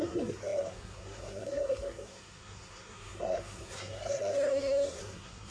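A crow giving soft, low cooing calls: a short wavering one near the start, then two long, steady notes, each opening with a brief rise in pitch.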